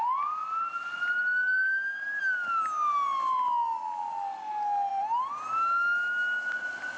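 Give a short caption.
Emergency vehicle sirens.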